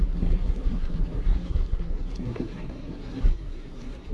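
Low, continuous rumble of a car's tyres and suspension on a rough, rutted dirt track, heard inside the cabin, with irregular knocks and one sharp loud knock about three and a half seconds in.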